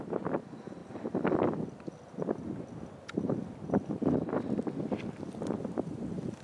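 Gusty wind buffeting the microphone in irregular surges that rise and fall.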